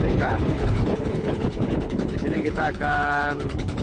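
Voices calling out over a steady low rumble, with one long held note a little after three seconds in.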